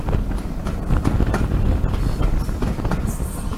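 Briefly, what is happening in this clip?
Steam-hauled heritage passenger train heard from an open carriage window: a continuous loud rumble of the carriages' wheels on the rails.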